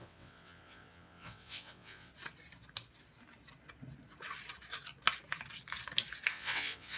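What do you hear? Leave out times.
Folded paper slips rustling and crinkling as a hand rummages through them inside a baseball cap, in several spells of short, quick crackles.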